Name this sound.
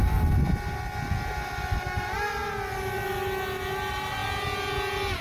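drone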